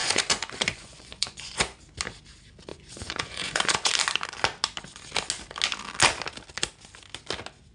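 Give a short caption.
Frosted plastic accessory pouch crinkling and crackling as hands handle it, in uneven bursts of sharp crackles.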